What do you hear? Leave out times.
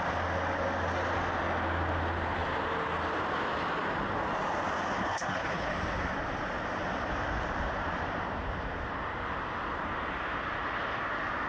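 Steady road traffic noise, with vehicle engines running and passing.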